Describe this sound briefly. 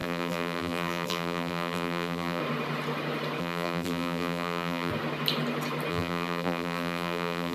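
Close-up eating sounds of rice and fish curry eaten by hand: chewing, wet squishes and small lip-smack clicks scattered throughout, over a steady low hum.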